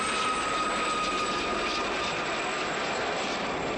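Westland Gazelle helicopter flying past: a steady high whine over a dense rushing noise, the whine sinking slightly in pitch.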